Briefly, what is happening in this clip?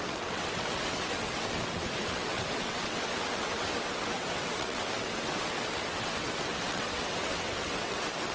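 Waterfall rushing: a loud, steady roar of falling water that does not change.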